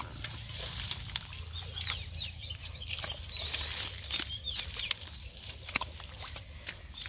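Clumps of water hyacinth torn up by hand from wet mud, their roots and the mud crackling and squelching in many short clicks, with birds chirping in the background.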